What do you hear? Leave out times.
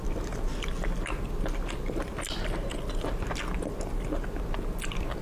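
Close-miked eating of spicy snails in chili oil: wet chewing, lip smacks and sucking at the shells, with scattered sharp clicks as the shells are handled and bitten.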